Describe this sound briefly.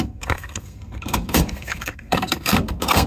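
Sony TC-W550 dual cassette deck being worked by hand.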